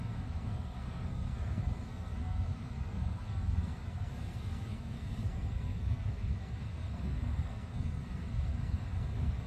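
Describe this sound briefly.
Kubota compact tractor's diesel engine running with a steady low rumble.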